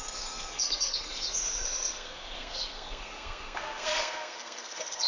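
Songbirds singing in quick runs of high, repeated sliding notes. About three and a half seconds in comes a brief rush of water being poured from a metal kettle into a pot over a wood fire.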